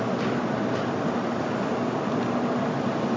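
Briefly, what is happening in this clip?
Steady courtroom room tone, a low hum and hiss picked up by an open microphone.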